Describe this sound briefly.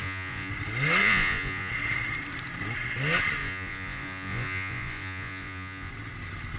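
Snowmobile engine revved in short throttle blips.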